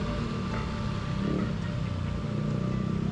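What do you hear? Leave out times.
Motor scooter running steadily under way in traffic: a continuous engine hum with road noise, and other motorbikes close by.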